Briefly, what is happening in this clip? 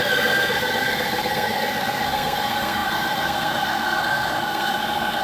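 Electric RC heavy-haul truck (a Tamiya Knight Hauler rebuilt as a Mack Titan) driving.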